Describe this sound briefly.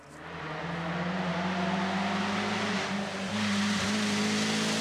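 A car engine running hard at steady high revs under a loud hiss.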